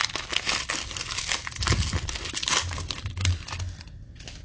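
Foil wrapper of a Donruss Optic football card pack being torn open and crinkled by hand: a dense run of crackling for about four seconds that then dies down.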